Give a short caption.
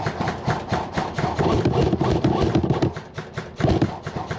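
Airsoft electric rifles firing.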